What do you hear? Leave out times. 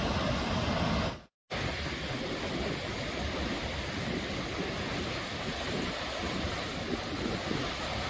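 Sandstone Falls, a wide, low waterfall and rapids on the New River, rushing steadily as white water pours over the rock ledges.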